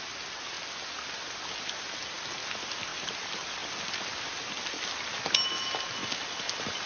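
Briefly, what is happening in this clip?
Steady rain falling on umbrellas and a wet street, growing slightly louder.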